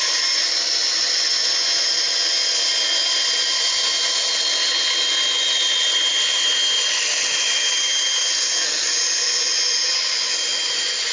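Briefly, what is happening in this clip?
Bandsaw running and its blade cutting a circle out of a wooden block, a steady sawing noise throughout. High whining tones in it slide slowly in pitch as the cut goes on.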